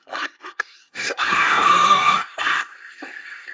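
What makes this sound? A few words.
human voice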